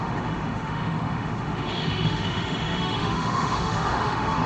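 Steady road and engine noise inside the cabin of a car moving in traffic.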